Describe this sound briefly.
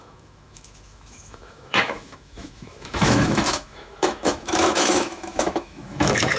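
A few separate clicks as pink rock salt goes into the marinade.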